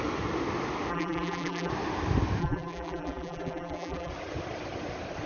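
Shallow river rushing over rocks and gravel riffles as a steady wash. Wind buffets the microphone in uneven gusts, loudest a little past two seconds in. The hiss of the water drops away slightly just before three seconds in.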